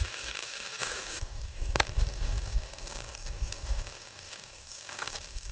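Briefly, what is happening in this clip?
Meat sizzling in a small grill basket over a wood campfire, a steady high hiss that comes and goes in long stretches, with scattered sharp crackles.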